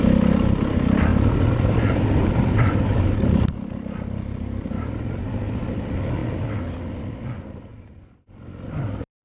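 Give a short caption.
Dirt bike engine running steadily under way, with scattered short clicks and knocks.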